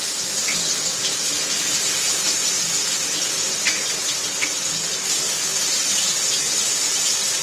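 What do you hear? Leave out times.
Masala-coated pieces of dried ribbonfish (vaalai karuvadu) frying in hot oil in a shallow pan: a steady sizzle with a few sharp pops.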